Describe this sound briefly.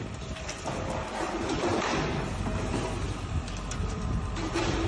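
A demolition grab tearing into a Volvo B7TL Plaxton President double-decker bus body for scrap: metal crunching and clattering, with several sharp bangs over a low, steady machine rumble.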